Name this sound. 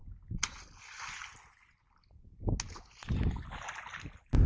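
pole splashing water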